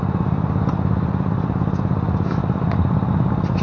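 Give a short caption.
Gusting wind buffets the microphone in a steady low rumble, with several faint sharp knocks of a doubles tennis rally: rackets striking the ball and footfalls on the hard court.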